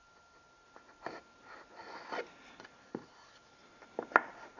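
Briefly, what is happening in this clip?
Star-M steel edge trimmer shaving a small chamfer along the edge of a jarrah hardwood worktop: faint scraping strokes of the blade on the wood with scattered sharp clicks, two of them louder.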